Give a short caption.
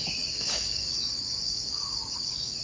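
Steady insect chorus of crickets or cicadas, a high buzzing held at several pitches.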